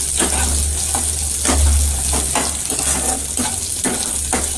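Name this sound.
frying onions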